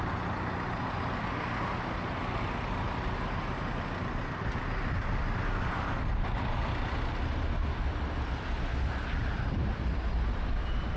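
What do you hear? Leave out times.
Road traffic: a steady low rumble of vehicles.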